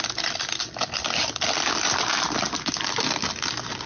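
Plastic trading-card pack wrapper being torn open and crinkled by hand: a dense, crackly rustle, loudest in the middle.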